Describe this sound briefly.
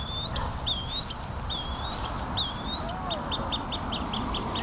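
A songbird singing.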